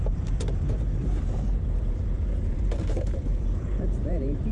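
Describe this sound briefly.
Plastic bottles and packaging being rummaged through in a rubbish bin, with scattered clicks and light clatter throughout, over a steady low machine drone. Faint muffled voices come and go.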